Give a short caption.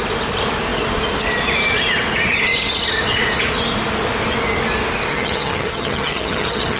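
Songbirds singing in phrases of rapid trills and chirps, over a faint steady hum.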